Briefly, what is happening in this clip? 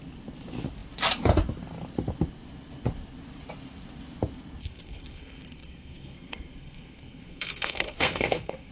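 A cat scuffling and pouncing after a wand toy on a hard floor: scattered light taps and rustles.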